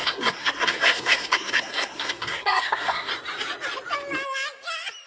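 Laughter: a rapid run of short snickering laughs, which gives way about four and a half seconds in to a high wavering tone.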